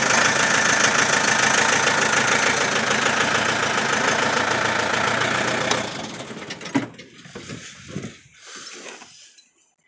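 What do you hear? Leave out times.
Forklift backing up.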